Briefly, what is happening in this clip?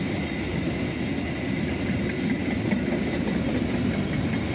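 Indonesian CC201 and CC203 diesel-electric locomotives hauling a long train of Pertamina tank wagons.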